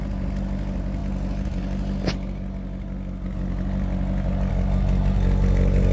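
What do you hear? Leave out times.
2010 Chevrolet Corvette V8 idling steadily at the quad exhaust tips, an even low exhaust note with no revving.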